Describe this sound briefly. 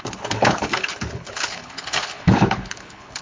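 Rustling and crinkling of potted cuttings and their containers being handled.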